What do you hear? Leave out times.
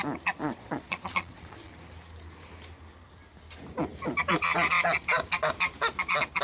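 Domestic geese honking in two long bouts of rapid, repeated calls.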